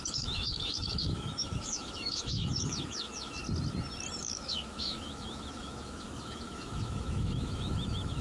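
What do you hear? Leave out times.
Songbirds singing with many quick chirps and trills, over irregular low rumbling gusts of wind on the microphone.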